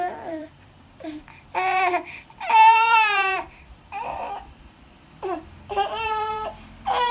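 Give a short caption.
A baby fussing and crying in a string of short wails, many of them falling in pitch.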